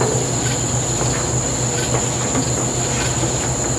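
Steady high-pitched chorus of night insects, an unbroken trill, over a low steady hum.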